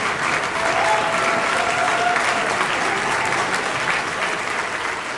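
Hall audience applauding, a dense steady clapping that fades out near the end.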